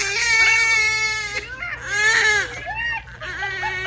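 Newborn baby crying: one long, high wail through the first second and a half, then a shorter cry about two seconds in.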